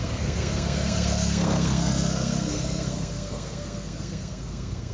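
A motor vehicle's engine hum that swells to a peak about two seconds in and then fades, as of a vehicle passing by.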